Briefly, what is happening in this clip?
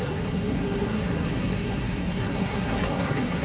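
Riding lawn mower engine running steadily at a constant speed.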